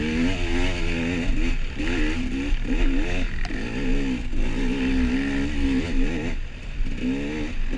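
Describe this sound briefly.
KTM 300 XC-W two-stroke dirt bike engine heard from on the bike, revving up and down with the throttle as it rides a trail.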